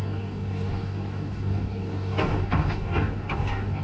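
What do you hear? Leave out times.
John Deere 200LC excavator's diesel engine running steadily under hydraulic load while digging, with a few short knocks and scrapes as the bucket works the dirt and roots.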